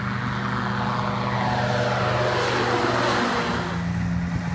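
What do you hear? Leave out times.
Engine of a weight-shift ultralight trike droning as it flies low past, loudest and falling in pitch as it goes by.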